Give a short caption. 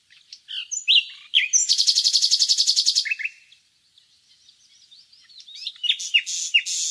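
Nightingale singing.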